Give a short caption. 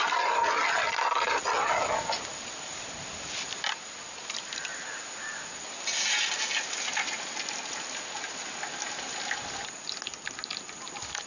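Beaten egg mixture poured from a bowl into a hot, oiled metal tray, splashing and sizzling.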